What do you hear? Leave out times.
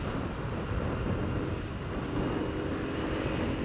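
Kymco Like 125 scooter ridden at road speed: a steady rush of wind and road noise, with the scooter's small single-cylinder engine humming beneath it.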